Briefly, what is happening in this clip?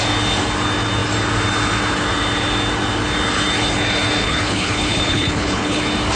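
Electric heat gun running steadily, its motor humming and its fan blowing hot air to shrink a plastic bag tight around a pack of PET soda bottles.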